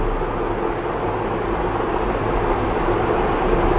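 Steady background hum and hiss of room noise, with a low even drone and no distinct event.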